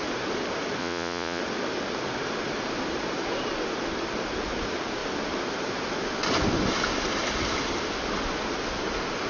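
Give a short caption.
Mountain-valley stream rapids rushing steadily.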